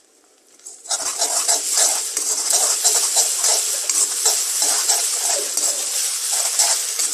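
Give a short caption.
Food sizzling in hot oil in a steel kadai while a metal spoon stirs it, clicking and scraping against the pan.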